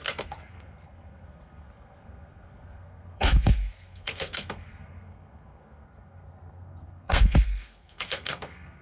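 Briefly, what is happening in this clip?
CZ 457 LRP bolt-action .22 LR rifle firing Geco ammunition.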